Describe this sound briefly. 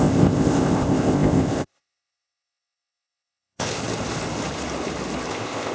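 A boat motor running steadily under wind and water noise, with a low, even hum.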